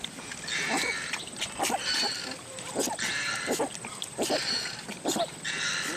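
A litter of puppies lapping and slurping milky food from shallow pans, a busy run of wet slurps, with short squeaks and whimpers from the pups mixed in.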